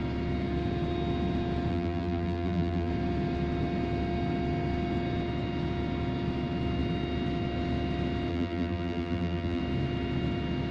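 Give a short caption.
Helicopter in flight heard inside the cabin: the steady drone of the turbine engine and rotors, with several constant high tones running over it.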